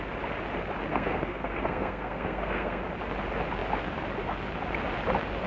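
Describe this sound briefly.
A steady, even rushing noise with a few faint, brief sounds scattered through it.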